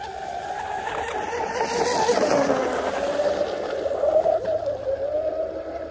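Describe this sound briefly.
Pro Boat UL-19 RC hydroplane running at speed, its Oxidean Marine 4082 2200KV six-pole brushless motor and propeller giving a high whine with a hiss of spray.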